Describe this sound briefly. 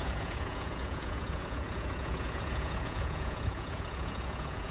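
Scania R tractor unit's diesel engine idling steadily, a continuous low rumble.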